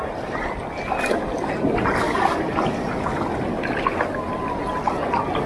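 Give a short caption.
Shallow seawater sloshing and trickling around wading legs, with small splashes and ticks scattered through it.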